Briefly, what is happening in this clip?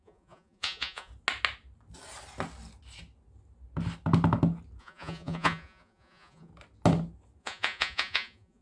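Plastic toy kitchen pieces being handled: a run of short clicks, taps and knocks as a toy knife, a halved toy fruit and a plastic play dough mould press are picked up, set down and pressed shut, with two brief scratchy rustles.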